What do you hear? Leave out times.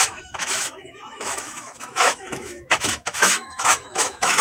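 Trowel spreading skim coat over a bare concrete wall.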